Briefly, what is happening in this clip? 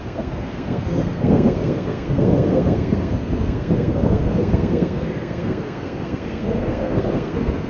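Wind buffeting the microphone in gusts over the rush of a river in flood.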